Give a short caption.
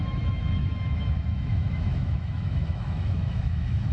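Airbus A321neo's CFM LEAP-1A turbofans at takeoff thrust during the takeoff roll: a loud, deep rumble with steady whining tones on top.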